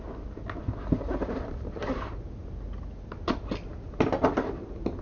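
A cardboard product box being handled and turned over on a workbench: scattered light taps and knocks, with a short scrape about two seconds in and a few sharper clicks near the end.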